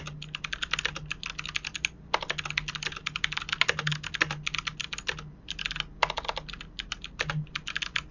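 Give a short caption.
YC96 mechanical keyboard with Kailh BOX Jade switches, an extremely clicky switch, typed on in fast runs of sharp clicks broken by short pauses. The keyboard sits on a deskmat.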